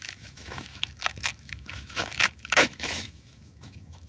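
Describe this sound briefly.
Fresh corn husks being torn off the cob by hand: crackly rustling with several sharp rips.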